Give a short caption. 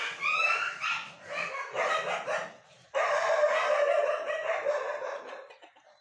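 A dog barking repeatedly in two long bouts.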